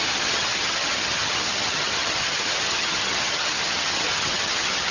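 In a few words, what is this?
rocket engine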